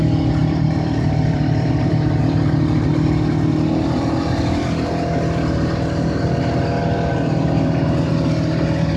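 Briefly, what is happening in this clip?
Side-by-side UTV engine running as it drives, heard from the open cab, its pitch rising and falling a little with the throttle, with wind and road noise.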